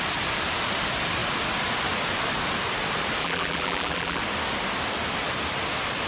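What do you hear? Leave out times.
Great Falls waterfall rushing into its plunge pool, a steady, even hiss of falling water, with the river running low.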